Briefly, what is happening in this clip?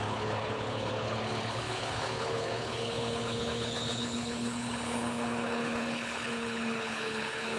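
Diesel four-wheel-drive pickup truck pulling a weight-transfer sled at full throttle.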